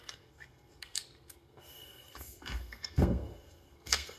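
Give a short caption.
Clicks, knocks and rubbing from a stiff 3/8-inch vacuum-rated refrigerant hose being handled and its brass fittings connected to a reclaim tank valve and a vacuum pump port.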